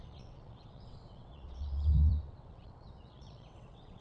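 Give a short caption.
Small birds chirping and twittering over a low outdoor rumble.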